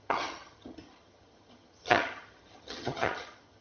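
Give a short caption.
Chef's knife cutting a pear on a cutting board.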